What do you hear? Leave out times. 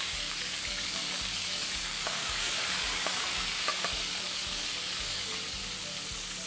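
Fish fillets frying in hot oil in a frying pan.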